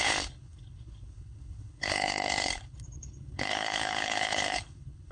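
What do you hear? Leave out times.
Hand-blown deer grunt call with flexible tubing set to the mature-buck grunt: three drawn-out low grunts, the third the longest and loudest.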